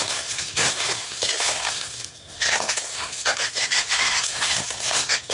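Footsteps crunching irregularly on dry leaves and rubble.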